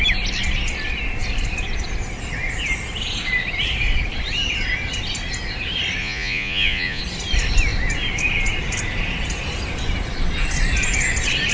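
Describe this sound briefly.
Many small birds chirping and twittering continuously, their quick rising and falling calls overlapping into a dense chorus.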